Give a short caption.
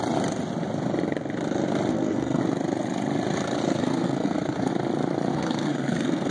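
Several racing lawn mowers' factory-stock single-cylinder engines, governed to 3650 rpm, running together as the field laps the track, a steady blend of engine noise with no single machine standing out.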